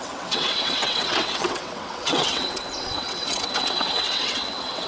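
GMade Komodo electric RC crawler climbing rocks: its tires scrabble and knock against the stones in several sharp clicks, the loudest about two seconds in. From then on its motor and drivetrain give a steady high whine under load.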